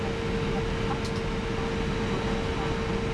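Steady cockpit noise of an Airbus A319 on the ground during engine start: an even rush of air and fans with a steady mid-pitched hum. A faint double tick comes about one and a half seconds in.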